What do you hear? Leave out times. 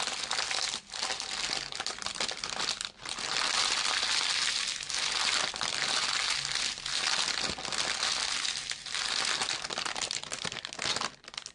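Clear plastic bag being crumpled and crinkled in the hands close to a microphone.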